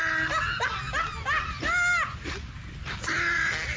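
A man laughing and snickering in short, high-pitched bursts. The sounds come in a quick run in the middle, ending in one longer high squeal.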